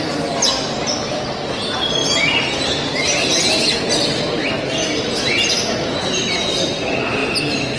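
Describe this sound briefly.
Many caged parrots and other show birds chirping, with short calls coming again and again over the steady background noise of a busy exhibition hall.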